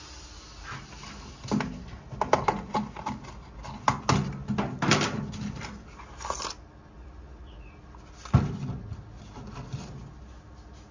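Small steel slug-mold parts clinking against each other and against a plastic tub as a hand rummages through them, a quick run of light clicks, then one heavier knock about three quarters of the way through.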